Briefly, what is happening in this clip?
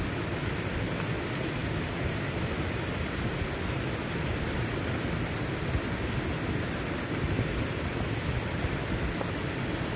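Steady rush of a mountain stream running over rocks.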